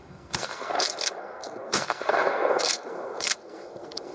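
Two shotgun shots from a pump-action shotgun about a second and a half apart, each followed by sharp clacks as the pump action is worked.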